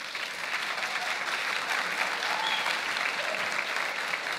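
Assembly audience of students applauding, a steady spread of clapping that eases slightly near the end.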